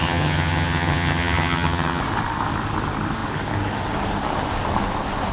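Street traffic with a vehicle engine running close by; its low hum fades out about one and a half seconds in, leaving a steady wash of traffic noise.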